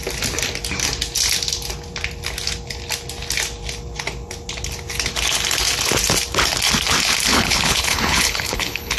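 Plastic wrappers of chocolate cookie bars crinkling and tearing as they are opened and handled, the crackling getting busier and louder over the second half.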